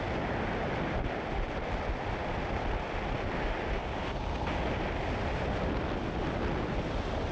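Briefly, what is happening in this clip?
Steady wind rush buffeting the microphone, from a car driving at speed.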